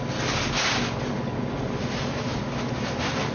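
A person chewing a bite of iced twist pastry with the mouth closed: soft mouth sounds over a steady low room hum, with one short breathy hiss about half a second in.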